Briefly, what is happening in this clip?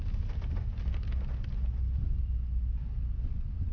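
Inside a four-wheel drive's cabin while driving a wet dirt track: a steady low drone of engine and tyres, with spells of fast ticking and rattling that come and go.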